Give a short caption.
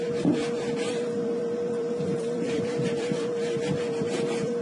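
A knife slicing firm, salt-cured salmon into thin slices on a cutting board: irregular rasping strokes and light taps of the blade on the board.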